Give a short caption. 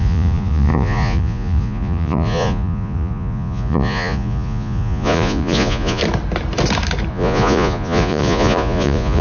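Kitchen knife slicing through a tamagoyaki rolled omelette on a wooden cutting board.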